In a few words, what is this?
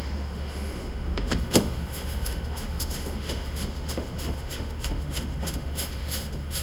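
carburetor parts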